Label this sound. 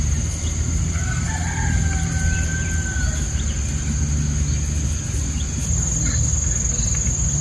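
insects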